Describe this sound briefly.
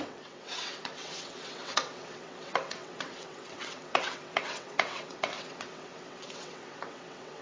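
A metal serving spoon scraping and clinking in a bowl of mashed sweet potato and tapping the filling into thin aluminium foil pie pans. It makes irregular clicks and scrapes, sometimes several in quick succession.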